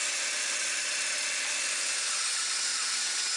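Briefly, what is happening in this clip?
Scroll saw running and cutting birch plywood, a steady machine noise whose hum changes a few times.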